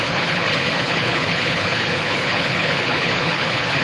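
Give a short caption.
Steady rain falling on wet brick paving, a continuous even hiss with no separate drips or breaks.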